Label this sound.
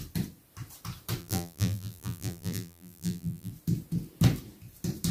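dough patting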